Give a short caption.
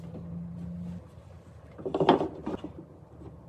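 Screw-handled bar clamps and a wooden cleat being handled and tightened against wooden benchwork: scattered clicks and knocks.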